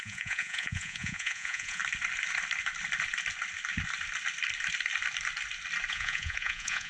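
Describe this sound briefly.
Underwater sea noise, a steady crackling hiss.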